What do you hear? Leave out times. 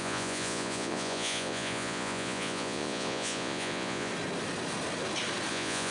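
Freight train of tank cars and steel coil cars rolling past at close range: a steady, loud rumble of steel wheels on rail, with scattered clicks and clacks as the wheel sets pass over the rail.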